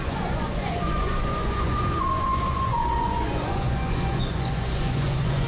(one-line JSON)
{"title": "Dazhong St., Tamsui Dist., New Taipei City - Walking on the road", "date": "2016-04-07 17:51:00", "description": "Walking on the road, Traffic Sound, Garbage trucks, Go into the Sunset Market", "latitude": "25.18", "longitude": "121.45", "altitude": "46", "timezone": "Asia/Taipei"}